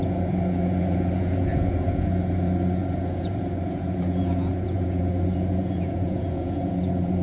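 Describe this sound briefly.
Kubota DC-70 Plus combine harvester's diesel engine running at a steady working speed while it cuts rice, a constant low hum that does not change pitch. A few faint chirps sound over it.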